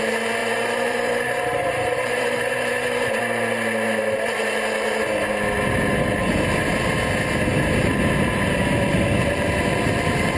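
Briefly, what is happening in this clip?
Sport motorcycle engine running hard at high revs on a race track.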